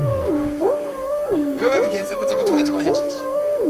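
A cat-like wailing cry that swings up and down between a low and a high note, about four rises and falls, with gliding steps between the notes.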